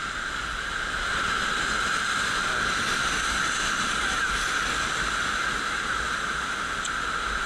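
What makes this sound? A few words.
surf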